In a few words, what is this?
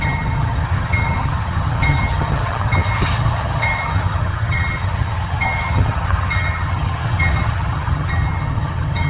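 diesel locomotive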